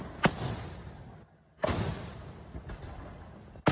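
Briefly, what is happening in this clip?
Aerial fireworks shells bursting overhead.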